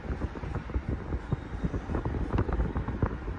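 Car cabin noise while driving slowly: a low rumble of engine and tyres, with frequent small clicks and knocks.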